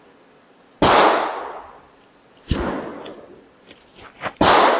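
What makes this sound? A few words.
gunshot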